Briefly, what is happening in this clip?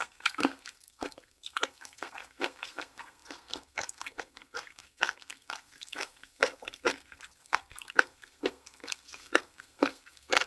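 Close-miked chewing of raw shellfish eaten straight from the shell.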